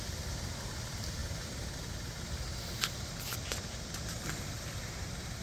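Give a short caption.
Low, steady engine-like rumble.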